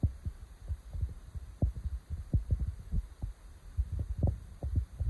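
Wind buffeting the microphone on an open ship's deck: uneven low thumps and rumble, several a second.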